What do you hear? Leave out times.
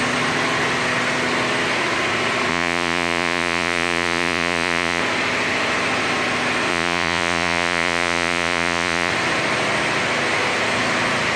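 Mitsubishi S12R-MPTA turbocharged V12 marine diesel engine running steadily on its test run after a complete overhaul, a loud, even drone.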